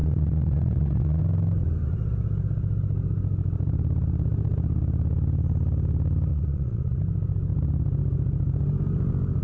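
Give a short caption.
Yamaha MT-07's parallel-twin engine running at low revs as the bike creeps through slow traffic, the engine note rising and falling a little with the throttle.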